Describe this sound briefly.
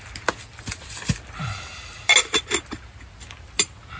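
Metal camp cookware clinking and knocking as a mug and pot are handled. Scattered clicks.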